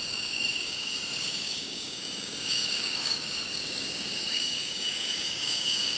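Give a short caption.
F-15E Strike Eagle's jet engines running at taxi power: a steady, high-pitched whine made of several tones over a rushing hiss, growing louder as the jet taxis closer.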